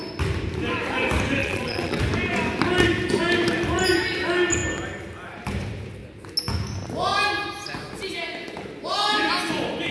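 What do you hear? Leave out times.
Basketball being dribbled on a hardwood gym floor, with repeated sharp bounces.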